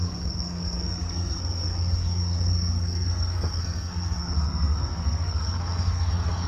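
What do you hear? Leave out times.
Insects trilling in one steady high-pitched drone over a constant low rumble.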